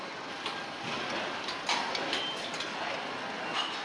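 Engine assembly line ambience: a steady machinery hum with scattered metallic clicks and clinks of tools and parts, the sharpest about two seconds in.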